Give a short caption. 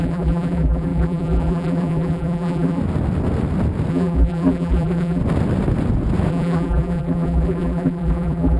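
Steady wind rush buffeting the microphone of a camera riding on a moving motorcycle, with the motorcycle's running and road noise mixed underneath.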